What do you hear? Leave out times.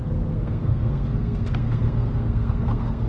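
Steady low rumble of wind buffeting the microphone.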